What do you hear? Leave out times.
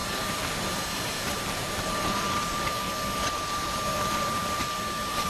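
Onefinity CNC router's spindle running with a steady high whine and hiss as the bit mills a cherry wood chess piece.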